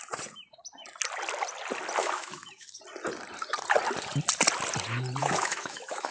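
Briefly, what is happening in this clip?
Irregular splashing and sloshing of lake water, from a wooden paddle dipping and from wading in the shallows beside a small boat.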